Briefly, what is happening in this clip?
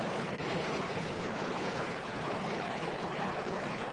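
Ocean surf breaking on the beach: a steady wash of waves.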